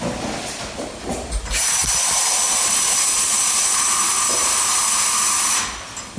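Kitchen tap running water into a saucepan of potatoes: a steady hiss that starts about two seconds in and cuts off suddenly about four seconds later.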